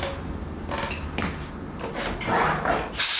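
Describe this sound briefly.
Compressed air hissing steadily as it blows a freshly rinsed in-the-ear hearing-aid shell dry.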